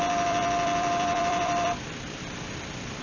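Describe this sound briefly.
Shapeoko XXL CNC stepper motors whining as the gantry moves the bit through a probing routine against an aluminium touch-probe block.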